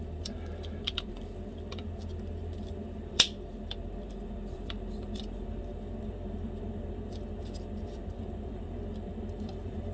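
Light clicks and taps of a 3D-printed PLA N scale passenger car being handled and its body and wiring pressed into place, with one sharper click about three and a half seconds in.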